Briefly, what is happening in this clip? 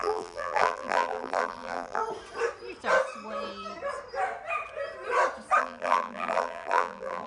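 Many dogs barking and yipping over one another, a nearly unbroken chorus of kennel barking.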